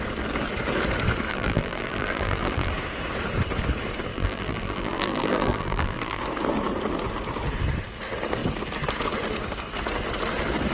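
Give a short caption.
Mountain bike riding fast down a dirt singletrack: wind rushing over the camera microphone and tyre noise on the dirt, with frequent knocks and rattles as the bike goes over bumps.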